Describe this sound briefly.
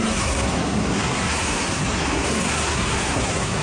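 A small aluminium boat under way, with its outboard motor humming steadily under the rush of water along the hull and wind on the microphone.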